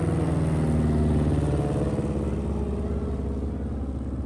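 Single-engine light propeller plane passing low overhead, its engine and propeller loudest about a second in and then slowly fading as it flies away.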